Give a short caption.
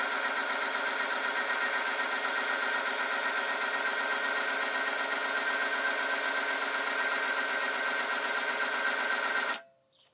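Electric motor of a bench-top oil-film friction tester running steadily, the loaded test sample rubbing on the spinning ring in oil, giving a steady whine of several high tones.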